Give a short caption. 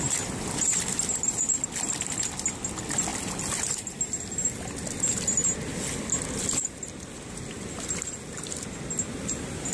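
Water sloshing and splashing in irregular bursts over the steady rush of a stream, as a catch of fish is tipped out of a container.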